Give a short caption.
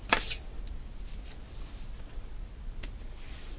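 Card stock being handled on a tabletop: rustling and sliding with scattered light taps and clicks, as a stamped card panel is backed with tape and pressed down onto a plain card base.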